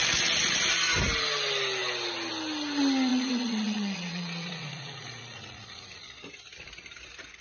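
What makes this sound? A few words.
angle grinder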